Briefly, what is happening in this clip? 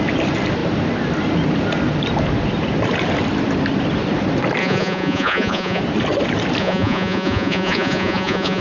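Small splashes and drips of water around a kayak, many irregular drops over a steady low wash of water.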